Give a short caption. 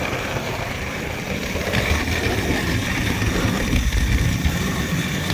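Model railway train running along the track: a steady rumble of wheels and running gear with a constant high whine over it, and a few clicks along the way.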